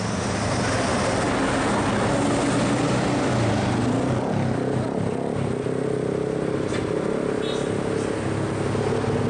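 Coach and car engines driving past in a steady stream round a bend: a continuous engine drone, with a second, higher engine note joining about halfway through. No horn is sounded.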